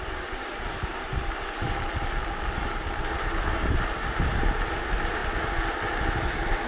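Wind buffeting the microphone and tyre noise from an e-bike being ridden along a road: a steady rush with irregular low gusts and a faint steady hum underneath.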